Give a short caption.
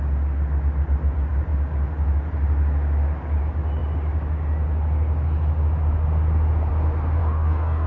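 Steady low rumble of traffic on the busy dual carriageway around the roundabout.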